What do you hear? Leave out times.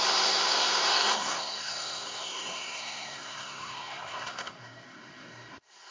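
CLASSIC abrasive chop saw cutting through a threaded steel rod.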